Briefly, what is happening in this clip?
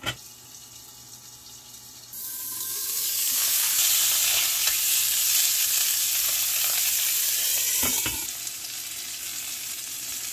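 Small whole fish frying in oil in a pan.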